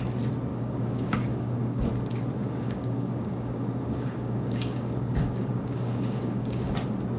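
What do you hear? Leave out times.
Spatula stirring thick cream cheese dip in a stainless steel bowl: soft, irregular squishing with light scrapes and clicks against the bowl, over a low steady hum.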